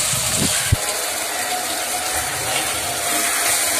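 Chopped onions and tomatoes frying in oil in a clay pot with a steady sizzle as a ladle stirs them. There are a few soft knocks of the ladle against the pot and a sharp tap about a second in.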